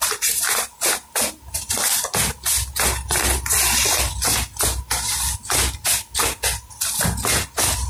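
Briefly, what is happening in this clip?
A deck of tarot cards being shuffled by hand: a faint, quick run of card flicks and slides, with short pauses between bouts.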